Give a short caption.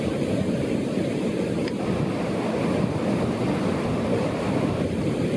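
Tall waterfall in heavy flow after a typhoon, crashing into its plunge pool: a steady, unbroken rush of water.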